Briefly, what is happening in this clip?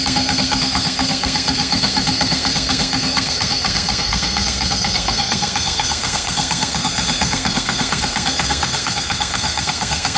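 Stuart Score twin-cylinder model steam engine running steadily on compressed air: a fast, even beat of air exhausting from the cylinders with light mechanical clatter and hiss.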